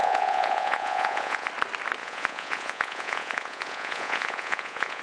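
Audience applauding. The clapping thins out and gets quieter after the first couple of seconds.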